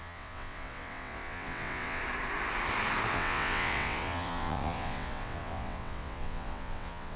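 A car passing by: its tyre and engine noise swells to a peak about three seconds in and then fades away, over a steady low rumble.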